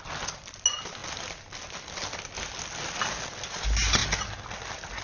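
Metal spoon scraping and clinking in a ceramic bowl while eating, with one sharp ringing clink about half a second in and a louder scrape and bump around three and a half seconds in.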